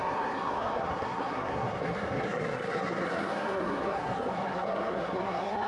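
A convoy of eight-wheeled armored military vehicles driving past, a steady loud rumble of engines and tires. A whine drops in pitch as one vehicle goes by, about one and a half seconds in.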